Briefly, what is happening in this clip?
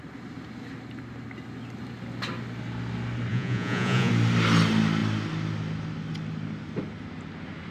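Road traffic passing close by.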